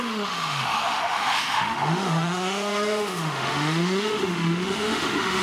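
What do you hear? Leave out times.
Toyota Supra drift car's engine revving up and down through the slides while its rear tyres screech and skid on the tarmac.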